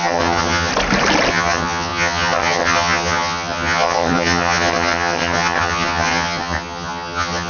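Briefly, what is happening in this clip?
Water splashing and churning at the surface of a muddy river as an exhausted young wildebeest struggles and sinks.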